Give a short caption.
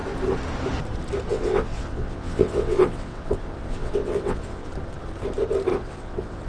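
Long knife slicing through sundae (Korean blood sausage) on a wooden cutting board.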